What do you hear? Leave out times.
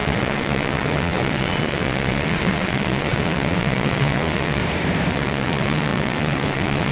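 Steady wind blowing through palm trees and garden foliage: an even, continuous rustling rush with no gusts standing out.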